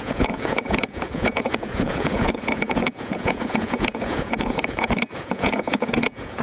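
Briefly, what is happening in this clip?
Steady rattling and rustling, with many small knocks and wind noise, from an action camera that has broken loose from its mount and is jostled as the mountain bike is ridden over a rough trail.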